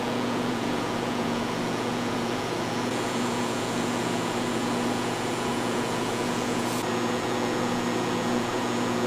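Steady electric motor hum of a running appliance, with a few even tones held over a noisy whir and no change in pitch or level.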